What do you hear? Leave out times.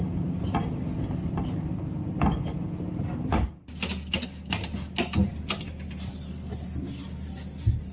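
A cloth rubbing and wiping kitchen cabinet surfaces, with scattered light knocks.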